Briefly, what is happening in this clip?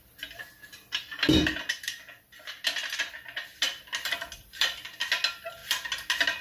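Small folding spade-and-pick tool being worked by hand.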